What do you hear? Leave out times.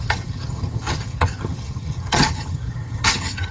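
A shovel digging in soil and stones: a series of irregular sharp clinks and scrapes as the blade strikes into the ground.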